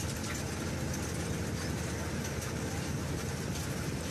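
Engine of a watermelon harvesting rig running steadily with a low, even hum.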